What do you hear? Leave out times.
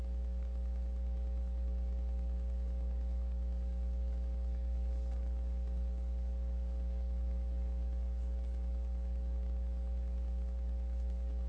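Steady electrical mains hum with a faint buzz of higher overtones, unchanging throughout.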